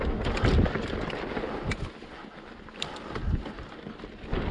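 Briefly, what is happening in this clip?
Mountain bike riding over rough rock: a steady rumble from the tyres and wind buffeting the microphone, with frequent sharp knocks and rattles from the bike.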